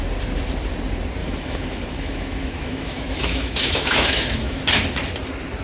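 Paper banknotes rustling as they are let go and land in a plastic tub: a longer rustle about three and a half seconds in and a short one about a second later.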